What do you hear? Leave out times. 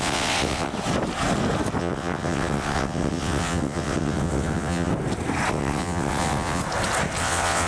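Wind buffeting the microphone in a steady low rumble, with runners' footsteps slapping on the asphalt road.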